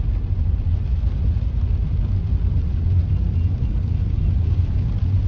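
Car driving through heavy rain on a flooded road, heard from inside the cabin: a steady low rumble of engine and tyres with an even hiss of rain over it.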